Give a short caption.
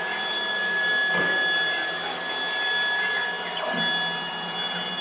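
Business Start CNC router milling plywood: a steady high spindle whine over the hiss of the cutter working the wood.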